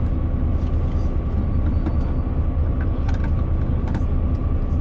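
Coach bus idling, heard inside the passenger cabin as a steady low hum with a faint steady higher tone, and scattered light clicks and taps.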